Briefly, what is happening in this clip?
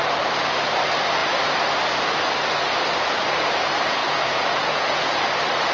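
Steady rushing fan noise with a faint low hum underneath, unchanging throughout.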